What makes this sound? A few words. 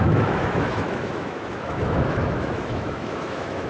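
jet airliner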